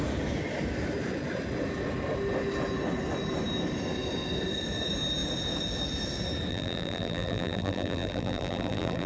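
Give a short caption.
Freight cars rolling past close by: a steady rumble of steel wheels on the rails.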